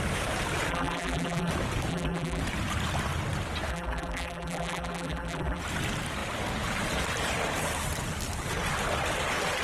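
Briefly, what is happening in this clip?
Sea waves washing against a seawall.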